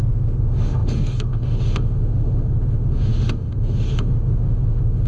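Kitchen knife drawn through a handheld pull-through sharpener in several short scraping strokes, over the steady low drone of the fishing boat's engine.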